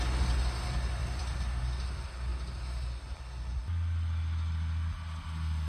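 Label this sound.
tractor engine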